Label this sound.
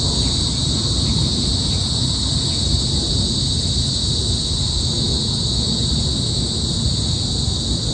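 insects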